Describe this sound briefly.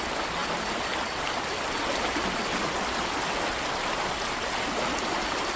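Mountain creek rushing steadily over rocks, a constant even wash of water.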